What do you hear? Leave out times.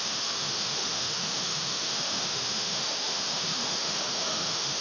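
Waterfall pouring into a rock plunge pool: a steady, loud rush of falling water with a strong hiss.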